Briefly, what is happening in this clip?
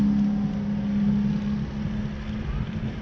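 Wind rumbling on the microphone of a camera riding on a moving bicycle, with road noise underneath.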